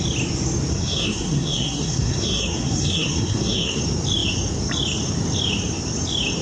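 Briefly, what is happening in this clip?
A steady high-pitched insect chorus.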